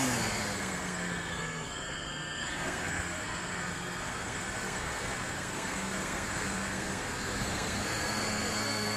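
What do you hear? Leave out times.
Durafly Tundra RC plane's electric motor and propeller running, heard from an onboard camera with heavy wind rush over the microphone.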